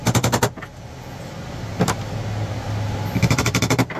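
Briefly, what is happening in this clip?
Wooden parts of a hall tree being fitted together with glue and dowels: a few scattered knocks.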